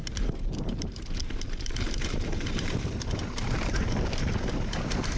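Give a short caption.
Mountain bike riding down a rough cobbled rock trail: the tyres crunch and clatter over loose stones while the bike rattles, with wind rushing over the microphone.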